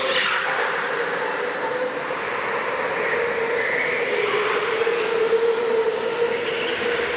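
Several go-karts lapping a track, their motors making a steady drone that dips slightly in pitch about four seconds in.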